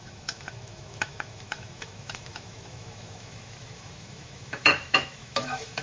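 Minced shallot and garlic sizzling in a little hot oil in a non-stick frying pan, with scattered small crackles and pops. About four and a half seconds in, wooden chopsticks start stirring them, knocking and scraping against the pan.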